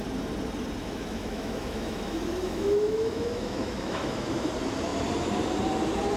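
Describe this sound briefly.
Docklands Light Railway train pulling away, its traction motors whining higher and higher in pitch as it gathers speed, over the steady noise of wheels on the rails.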